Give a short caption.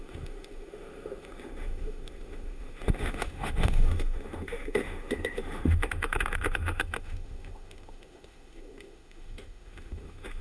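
Rough sea heard underwater through a diver's camera: a steady low rumble of surging water, broken by scattered sharp knocks and clicks.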